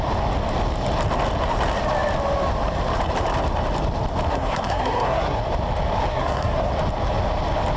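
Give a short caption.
Steady, loud rush of wind on the microphone and tyres rolling on asphalt as a low vehicle runs downhill at speed.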